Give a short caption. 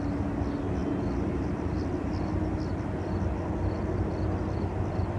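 Open-air lakeside ambience.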